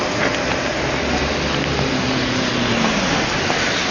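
Steady noise of a rain-soaked street, with a car driving past close by near the end; its engine hum drops slightly in pitch as it goes by.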